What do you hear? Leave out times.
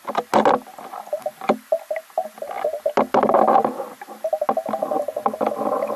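Muffled underwater sloshing and bubbling with irregular sharp knocks, heard through an underwater camera's housing as a diver moves through the water and handles a turtle.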